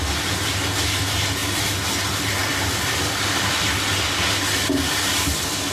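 Braising steak sizzling steadily as it browns in a hot frying pan, with a brief knock about four and a half seconds in as tongs turn the pieces.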